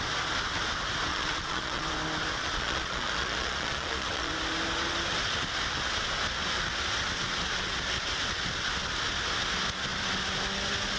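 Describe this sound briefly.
Steady wind roar on the microphone of an open-cockpit Caterham R400 at track speed.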